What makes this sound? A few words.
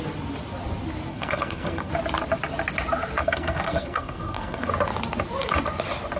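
phone handling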